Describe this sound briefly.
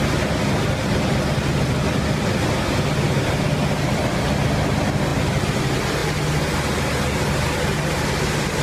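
WWII bomber's radial piston engines droning steadily in cruising flight, with a loud rush of wind, heard from inside the glazed nose.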